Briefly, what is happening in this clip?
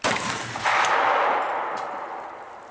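A shooter's short shouted call for the clay target.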